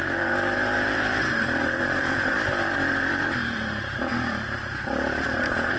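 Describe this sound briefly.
Off-road vehicle engine heard onboard while riding through water and mud.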